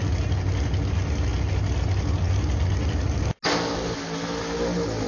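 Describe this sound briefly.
Drag cars' engines.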